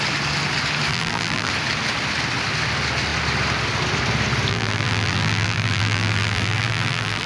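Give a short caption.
Fountain jets and a curtain of water streams splashing steadily into a shallow pool, making a constant hiss.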